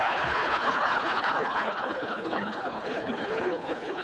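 Studio audience laughing at a stand-up punchline, many voices together, loud at first and easing slightly toward the end.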